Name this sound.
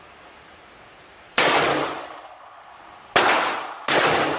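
rifle gunshot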